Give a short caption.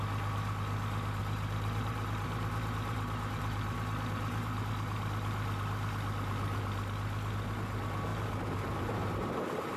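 Motor vehicle's engine running steadily with a constant low drone while driving slowly along a gravel mountain track, heard from the vehicle itself.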